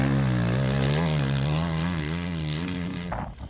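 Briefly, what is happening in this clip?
Motocross dirt bike engines revving hard, the pitch climbing and falling again and again as the throttle opens and closes.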